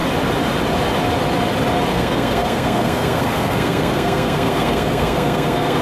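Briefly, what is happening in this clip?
Steady running noise of an automated CNC turning cell and its part-handling equipment, a constant whine over a broad mechanical rumble.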